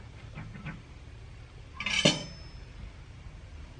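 A kitchen knife set down on a granite countertop about two seconds in: one sharp metallic clink with a brief high ring, after a few faint soft knocks of the blade cutting through dough.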